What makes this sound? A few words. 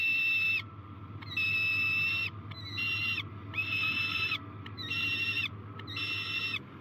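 peregrine falcon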